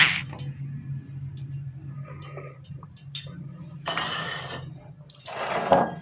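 Hand breading a chicken-and-potato cutlet. A short wet squelch in the beaten egg comes at the start, then two longer gritty rustles of breadcrumbs in a glass bowl about three and a half and five and a half seconds in as the crumbs are pressed on. Light clicks fall between them, over a low steady hum.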